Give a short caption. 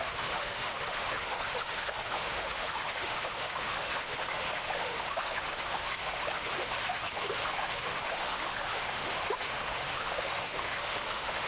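Steady, unchanging hissing rush of noise, even in level, with no deep rumble beneath it: a masking ambience track of the kind laid over subliminal recordings.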